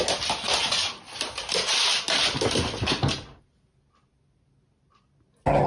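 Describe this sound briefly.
A Labrador retriever and a flat-coated retriever play-fighting, barking and whimpering.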